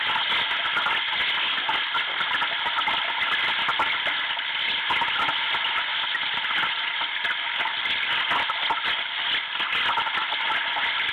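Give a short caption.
A steady hissing rush of sea water and wind around a sea kayak moving through a choppy sea, with small splashes and knocks scattered through it.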